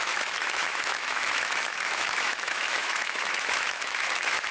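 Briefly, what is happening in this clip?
Concert-hall audience applauding.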